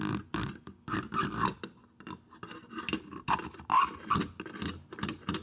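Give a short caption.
Steel fork spring being worked down over a Triumph Tiger Cub fork tube by hand: an irregular run of metallic clicks, clinks and scrapes as the coils rub and tap on the tube.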